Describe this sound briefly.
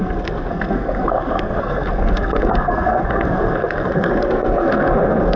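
Muffled underwater water noise from a submerged action camera: a steady low rumble and bubbling.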